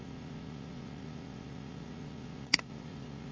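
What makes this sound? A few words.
mouse click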